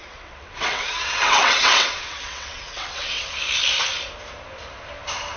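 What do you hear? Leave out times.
Cordless drill working on an aluminium sliding door's bottom track. It runs in several short goes.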